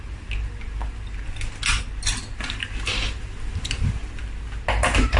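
Handling noise of a plastic gas detector and its power cord: scattered light clicks and rustles, then a quick cluster of clicks near the end as the plug is pushed into a power strip.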